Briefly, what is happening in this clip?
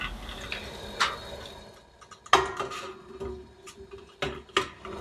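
Light clinks and knocks of stainless steel cookware and ceramic ramekins.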